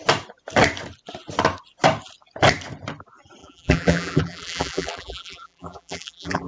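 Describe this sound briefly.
A Creative Memories Border Maker with the Home Sweet Home edge cartridge, pressed again and again as it is stepped along the edge of dark blue paper.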